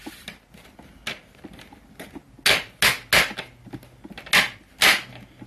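Plastic screen bezel of a Lenovo ThinkPad T540p being pressed onto the display lid, its clips snapping into place as a series of sharp clicks, a few faint ones first and about six loud ones in the second half.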